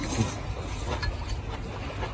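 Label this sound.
chopsticks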